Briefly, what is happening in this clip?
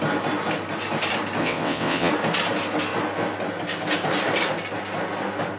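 Custard apple de-seeding machine running: a steady motor hum under a dense, continuous metallic rattle and clatter.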